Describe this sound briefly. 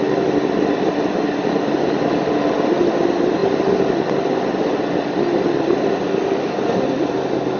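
Car driving at road speed, heard from inside the cabin: a steady hum of engine and tyre noise.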